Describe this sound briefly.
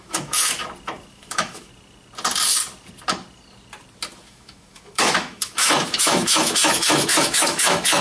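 Hand ratchet clicking as a bolt is loosened on the car's radiator support.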